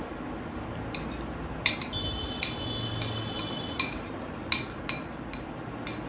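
Metal spoon clinking and scraping against a glass plate: about six sharp chinks, the first of them leaving the glass plate ringing for about two seconds.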